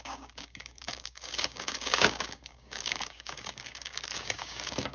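Clear plastic packaging sleeve crinkling as it is handled and its flap is lifted open, an irregular run of crackles with the sharpest one about two seconds in.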